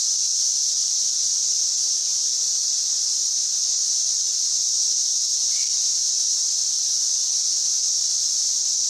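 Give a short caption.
Chorus of Brood XIX 13-year periodical cicadas singing loudly: one steady, unbroken high-pitched drone. A few faint short chirps sound now and then beneath it.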